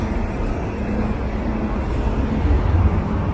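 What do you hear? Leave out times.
Steady city road traffic: car engines and tyres passing on a busy street, with a deep, continuous low hum and small swells as vehicles go by.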